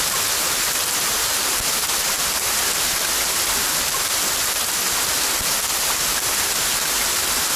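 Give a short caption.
Steady rain: an even hiss of many drops, brightest in the high end, with no thunder and no rise or fall in level.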